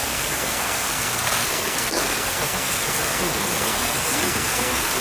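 Steady rain falling, an even hiss, with a single brief sharp sound about two seconds in.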